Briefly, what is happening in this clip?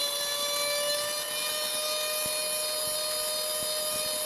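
CNC router spindle running at a steady high whine while its bit carves MDF, the pitch wavering slightly under the cutting load.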